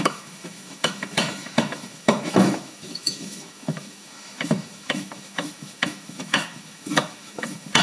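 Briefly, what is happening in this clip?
Hand work on a Traxxas TRX 3.3 nitro RC engine on a wooden bench: a hex driver turning screws at the rear of the engine, with irregular clicks, scrapes and knocks of metal parts against the wood as the engine is handled and set down.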